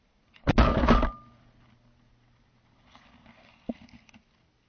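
Two shotgun blasts about half a second apart at a flying duck, the second a little softer, with the report echoing away over a couple of seconds. A single sharp click follows about three seconds later.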